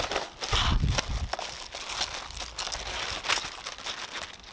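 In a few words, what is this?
plastic bag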